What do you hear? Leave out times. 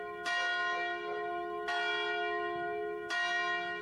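Church bells ringing.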